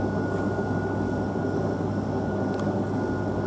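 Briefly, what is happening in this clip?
Hoover VHV68C tumble dryer running: a steady low hum with a thin, constant high tone over it and faint scattered clicks.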